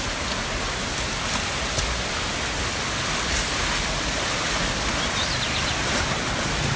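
Fast-flowing floodwater rushing, a steady even hiss with no let-up.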